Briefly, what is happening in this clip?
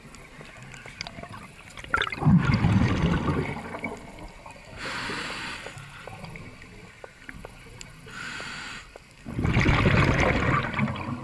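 Scuba diver breathing through a regulator underwater: a short hiss on each inhale.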